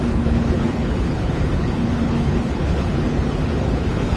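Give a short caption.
Steady machinery drone of a ship's engine room, with a faint hum, and a few light clicks of metal parts being handled.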